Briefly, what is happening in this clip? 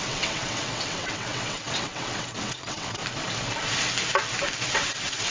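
Onion sautéing in hot canola oil in a pan: a steady sizzle, with scattered light clicks of a utensil stirring it.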